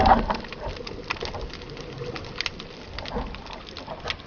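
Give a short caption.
Underwater sea ambience.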